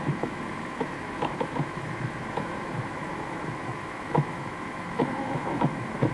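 Steady electrical hum with irregular faint clicks and soft low taps scattered through it.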